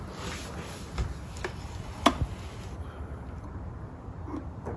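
A few faint, sharp metallic clicks, the loudest a little over two seconds in: long-nose pliers tapping and gripping inside a Keihin FCR carburetor while trying to pull out its jet needle.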